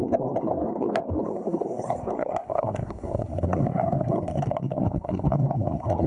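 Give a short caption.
Underwater sound of a diver scrubbing marine growth off a boat hull, heard through a camera housing: a continuous muffled rumbling and scraping with many small clicks.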